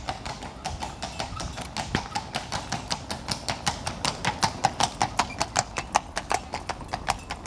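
Horses' shod hooves clip-clopping on a paved road as a horse-drawn carriage team passes, a quick, even run of hoofbeats several a second that grows louder through the middle and second half.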